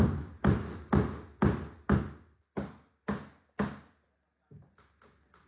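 Hammer blows on hardwood floorboards being knocked into place: eight loud, sharp strikes about two a second, then four lighter, quicker taps near the end.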